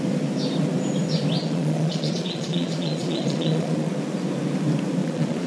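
Small birds chirping, with a quick run of short high notes in the middle, over a steady low rumbling background noise.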